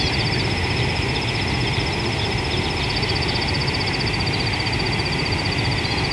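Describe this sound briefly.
Insects trilling steadily in a high, unbroken chorus over a low background rumble.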